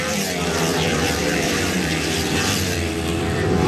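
A pack of flat-track racing motorcycles racing past, several engines running at once in a loud, steady drone.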